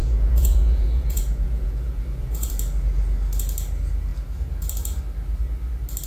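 Computer mouse clicking: two single clicks, then a series of quick double-clicks about once a second as folders are opened. A steady low hum runs underneath.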